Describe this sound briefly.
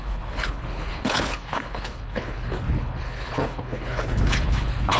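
Scrap metal clanking and clattering as pieces are thrown off a trailer onto a scrap pile, over the steady low hum of an engine running.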